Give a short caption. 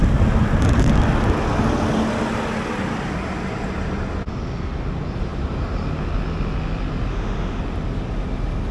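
Street traffic noise with wind buffeting the microphone, full of low rumble and sharp knocks.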